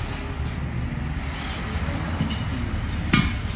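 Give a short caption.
A motor engine revving up and back down several times over a steady low running hum.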